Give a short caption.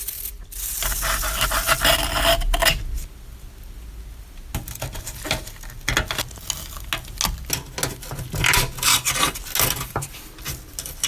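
Irregular metallic clicks, taps and scrapes of a screwdriver and gloved fingers working thin tinplate while prying parts off an old Joustra tin toy bus.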